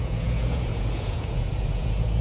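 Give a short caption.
Car ferry's engines running with a steady, loud low rumble as the ship manoeuvres to dock.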